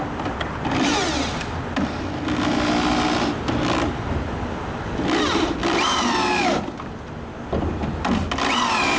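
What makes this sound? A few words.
electric drill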